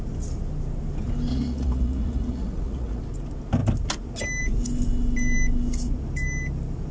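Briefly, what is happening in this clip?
Car heard from inside the cabin, rolling slowly with a steady low rumble and scattered knocks.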